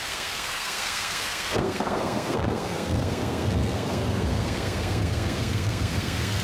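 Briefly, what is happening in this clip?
Hydrophone recording of an underwater earthquake, as best as the researchers can tell: a steady hiss.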